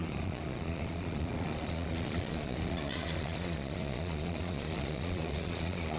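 Subway train rumbling in the station below: a steady low rumble that grows slightly louder, with a brief higher squeak about three seconds in.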